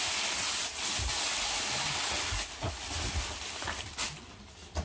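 Thin plastic carrier bag rustling as a boxed chocolate is pulled out of it, with a few soft knocks from the cardboard box being handled, and a louder rustle near the end as the bag is pushed aside.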